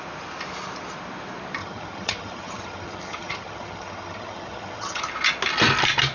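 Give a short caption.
Handling noise from a tower CPU cooler with a fan being turned over in the hands: scattered light clicks and taps.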